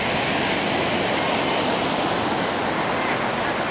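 Steady rush of sea waves washing on the shore.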